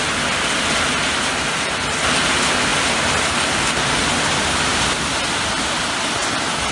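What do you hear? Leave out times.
Steady rain falling.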